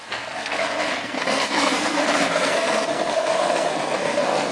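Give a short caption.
Pickup truck with a front-mounted snow plow pushing snow across an icy lot.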